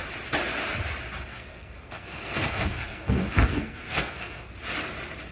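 Groceries being handled and unpacked: irregular rustling of packaging with scattered clicks and a few light knocks of items set down about halfway through.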